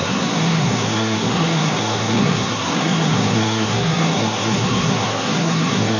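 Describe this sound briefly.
Cessna 310's twin piston engines and propellers droning steadily in cruise-descent, heard inside the cabin, with a regular throbbing in the low drone.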